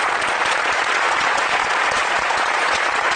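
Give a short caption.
A large crowd of spectators applauding steadily, a dense patter of many hands clapping.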